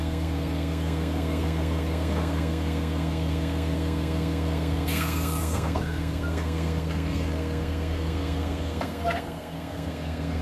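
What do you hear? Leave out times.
Vermeer horizontal directional drill's diesel engine running at a steady drone.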